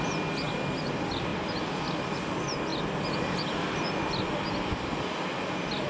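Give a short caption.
Steady, loud roar of airliner jet engines at the airfield, with many short high chirps over it.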